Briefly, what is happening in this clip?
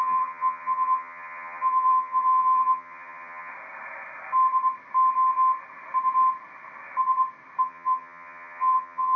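Morse code (CW) signal heard through an Icom IC-7300 ham radio receiver: a tone of about 1 kHz keyed on and off in dits and dahs at about 18 words per minute, over steady band hiss.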